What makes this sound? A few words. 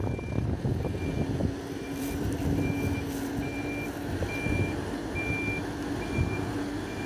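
backhoe loader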